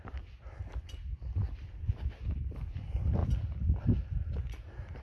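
Footsteps of a hiker walking on a dirt trail, uneven thuds under a low rumble on the handheld microphone.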